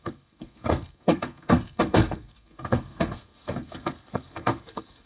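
Clip-on concealed cabinet hinge and wooden door knocking and clicking against the hinge's mounting plate as the door is pushed and jiggled to clip it on: a rapid, irregular run of sharp knocks, the loudest about one and a half seconds in. The hinge is not catching on the plate.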